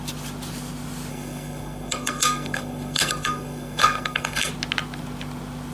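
Steel parts of a Husqvarna M/40 pistol clicking and scraping as the barrel and receiver are slid back onto the frame during reassembly. The short metallic clicks come in three quick clusters starting about one and a half seconds in, a few with a brief ring.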